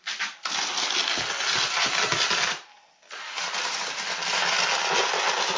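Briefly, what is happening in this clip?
Cordless drill with a paddle mixer attachment churning sand-and-cement pointing mortar in a plastic tub: a few short starts.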